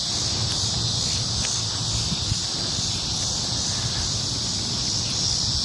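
Steady, high-pitched chorus of insects trilling, over a faint low rumble.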